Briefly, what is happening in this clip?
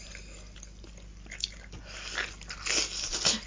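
Close-miked biting and chewing of steamed buff (buffalo-meat) momo and fried chicken lollipop.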